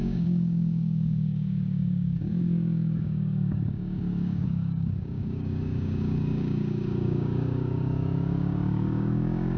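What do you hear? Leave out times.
Kawasaki Vulcan S 650 parallel-twin engine running through a Delkevic 550mm slash full exhaust while the bike is ridden.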